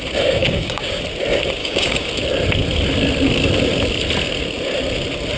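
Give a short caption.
Mountain bike riding fast down a dirt singletrack: a steady rumble of tyres on dirt, with sharp clicks and rattles from the bike over bumps scattered throughout.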